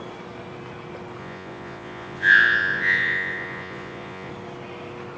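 A dog's high-pitched whine, about a second long, about two and a half seconds in, holding one note and then stepping up to a higher one, over a steady hum.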